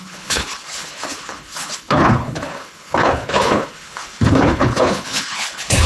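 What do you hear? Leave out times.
A bench grinder being unpacked by hand: polystyrene packing pieces pulled off, plastic wrapping rustling and crackling, and irregular knocks and scrapes as the heavy grinder and its cardboard box are moved about on the worktop.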